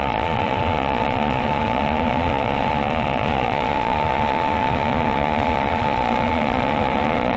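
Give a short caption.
John Deere 2256 combine harvester running steadily while harvesting soybeans.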